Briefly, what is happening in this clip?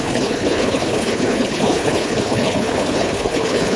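Stream water cascading and splashing over boulders in a small rocky falls: a steady, unbroken rush.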